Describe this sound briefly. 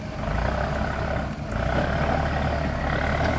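Heavy diesel engine running steadily under load.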